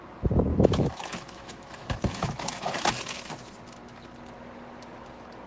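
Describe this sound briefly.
Crumpled kraft packing paper and plastic wrapping rustling and crinkling as items are handled inside a cardboard box, in irregular bursts with a few knocks.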